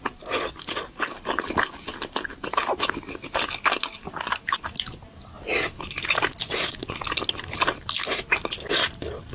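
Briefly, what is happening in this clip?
Close-miked eating sounds: dark-sauced noodles being slurped and chewed.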